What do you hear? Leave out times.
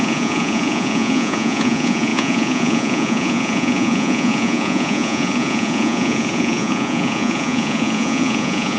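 Backyard foundry furnace melting brass, running with its forced-air blower: a steady, unbroken drone of motor hum and rushing air.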